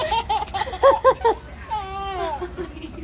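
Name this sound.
baby laughter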